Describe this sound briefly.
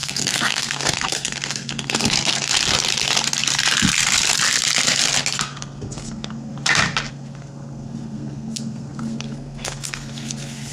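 Plastic protective wrap being peeled and crinkled off an Apple TV 4K unit.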